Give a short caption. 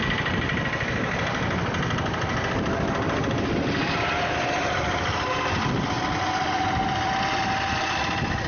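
An engine running steadily, with a faint whine that drifts slightly in pitch.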